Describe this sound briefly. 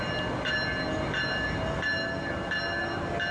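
Tri-Rail diesel commuter train pulling out of a station.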